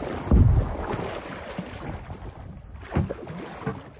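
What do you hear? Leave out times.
Sea water splashing and sloshing against a small boat's hull as a hooked blue shark thrashes at the surface alongside, with wind on the microphone.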